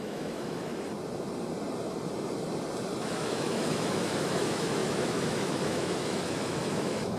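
Wind blowing as a steady rushing noise, with a gust swelling about halfway through and easing off near the end.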